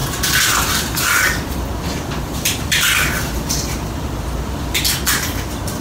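Foil snack bag of Doritos crinkling in several short bursts as a hand rummages in it for chips.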